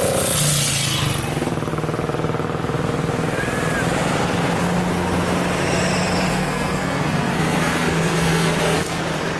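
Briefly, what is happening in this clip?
Vintage cars and a vintage motorcycle driving past one after another, their engines running over steady road traffic noise.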